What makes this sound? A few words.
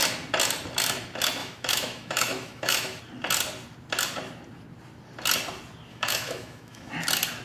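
ratchet wrench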